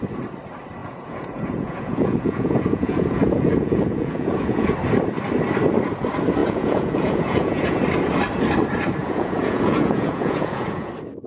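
Diesel locomotive running as it moves slowly along the station track, engine sound mixed with rapid clicking and clatter from the wheels and rails. It grows louder about one and a half seconds in, then fades and cuts off near the end.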